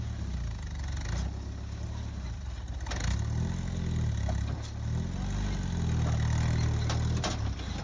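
Flat-fender jeep's engine running at low speed and revving up and down repeatedly as the jeep crawls over boulders, louder from about a third of the way in. A few sharp knocks are heard along the way.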